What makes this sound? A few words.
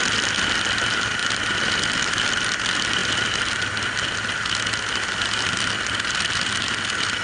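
motorcycle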